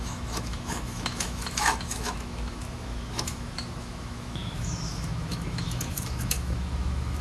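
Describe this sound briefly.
A hand-held blade scraping and cutting old expanding foam and caulk out of the gap between a door frame and brick, heard as scattered short scrapes and clicks.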